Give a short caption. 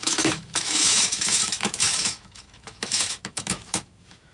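White disposable plastic spoons and forks cracking, snapping and clattering as they are trampled and crushed underfoot in socks.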